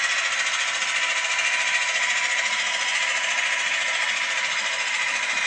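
Model railway freight train running on the track: a small electric locomotive motor and the wheels of a long rake of wagons rolling over the rails, giving a steady running noise with a faint whine.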